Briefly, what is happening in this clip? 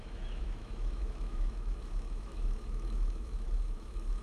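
Wind buffeting the microphone of a camera riding along on a moving bicycle.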